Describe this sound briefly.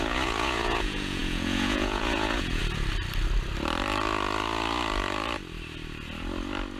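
KTM 525 XC's single-cylinder four-stroke engine revving up hard and backing off several times as it is ridden over a dirt track.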